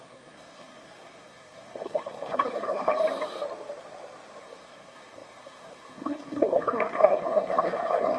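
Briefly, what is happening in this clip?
Scuba diver's breathing through a regulator, heard underwater.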